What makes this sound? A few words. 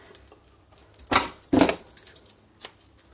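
scissors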